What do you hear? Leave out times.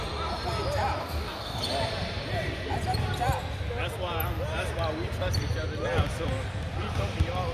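Basketball game in a gym: a ball bouncing and sneakers on the hardwood court amid indistinct voices of players and spectators.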